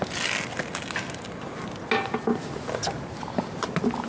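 Handling noise from a cable and its metal connectors being worked up into the telescope base: irregular clicks and knocks, loudest about two seconds in, with a short rustling hiss near the start.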